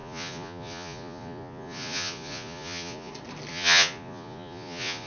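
Small packaging being handled and rustled, with faint scattered crinkles and clicks and one louder, short crackle about three and a half seconds in.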